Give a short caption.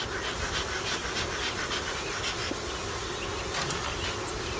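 Honeybees from an open nuc colony buzzing as a faint, steady hum, with a few light clicks and knocks from the frames and boxes being handled.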